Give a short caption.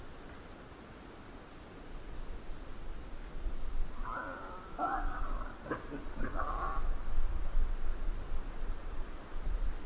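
Insects chirping steadily over a low rumble.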